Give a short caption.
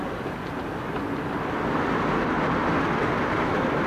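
A car driving past on the street.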